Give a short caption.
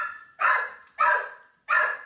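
A dog barking: about five short, loud barks in quick succession.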